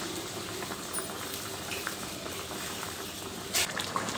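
Tamarind gravy with lentil dumplings simmering in a pot: faint, steady bubbling with small pops. A single brief knock sounds about three and a half seconds in.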